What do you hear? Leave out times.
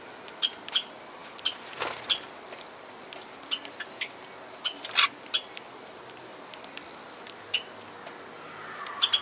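A flock of budgerigars chattering.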